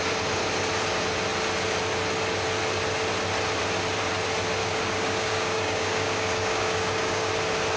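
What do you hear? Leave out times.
Steady drone of running machinery, with a constant mid-pitched tone and a low hum in it that do not change.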